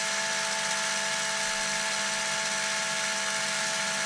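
Cordless drill running at a steady speed with a constant whine, spinning a Traxxas X-Maxx Cushdrive hub on its shaft to check it for wobble, which the owner suspects comes from a bent shaft tip.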